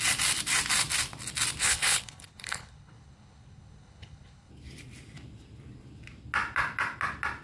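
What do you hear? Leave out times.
Two halves of a plastic toy strawberry rubbed and pulled apart.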